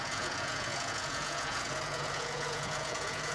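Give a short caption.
Street popcorn machine at work: a steady mechanical hum with a dense, rapid crackle of corn popping in the kettle.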